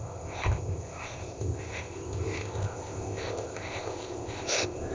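Footsteps through grass under a steady high insect drone, with two sharp clicks, the louder one near the end.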